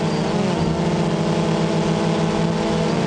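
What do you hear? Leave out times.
DJI Phantom 2 quadcopter's four motors and propellers buzzing steadily in flight, picked up by the onboard camera.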